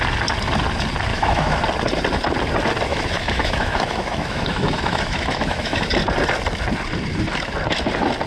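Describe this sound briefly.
Mountain bike descending a rough dirt forest trail at race pace, heard through an action camera: wind buffeting the microphone, tyres running over dirt and loose stones, and the bike rattling and knocking over every bump.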